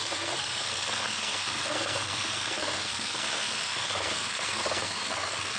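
Electric hand mixer running steadily, its beaters whisking a runny mix of beaten eggs, sugar, milk and oil in a bowl.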